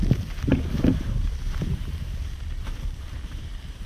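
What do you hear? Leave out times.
Off-road inline skates with large pneumatic wheels rolling and striding through grass, a run of swishing strokes under a steady low rumble of wind on the camera microphone.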